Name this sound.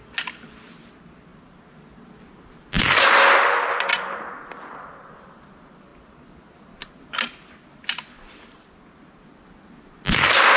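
rifle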